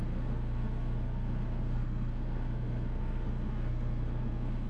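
Vehicle engine idling, heard from inside the cab as a steady low hum that holds level without change.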